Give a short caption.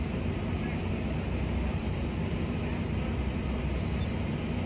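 Steady low rumbling drone, even in level throughout, with faint voices in the background.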